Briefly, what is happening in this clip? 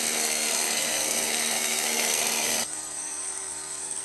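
Hammer drill boring anchor holes into a concrete floor, running continuously with a steady motor drone.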